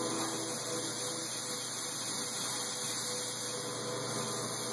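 Steady hiss with a faint electrical hum, and no drum strokes.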